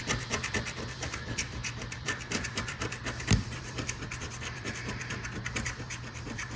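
A coin scratching the coating off a lottery scratch-off ticket in many quick strokes, with one louder knock about three and a half seconds in.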